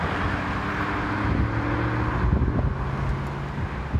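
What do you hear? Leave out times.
Wind buffeting the phone's microphone, with a motor vehicle passing on the road.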